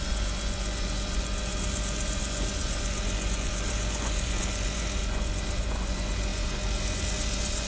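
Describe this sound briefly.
High-performance powerboat engines running steadily at speed, heard from inside the cockpit over rushing wind and water.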